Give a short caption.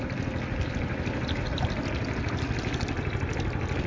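Shallow water rushing and pouring along a net barrier, with many small fish flipping and splashing at the surface.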